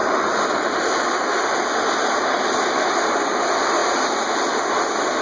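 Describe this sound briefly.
Hand-held propane torch burning with a steady hiss as its flame heats an aluminum shovel blade for brazing.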